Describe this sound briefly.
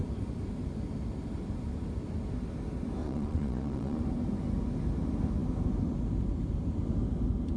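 Cabin noise of a Boeing 737-700 airliner moving on the ground: a steady low rumble of the CFM56 jet engines and airframe.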